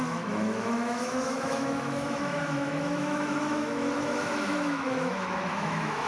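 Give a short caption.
Drift car engines revving up and down over and over as the cars slide sideways around the course, with tyre squeal underneath.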